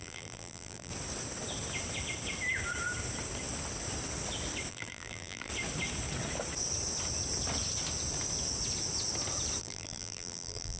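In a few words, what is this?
insects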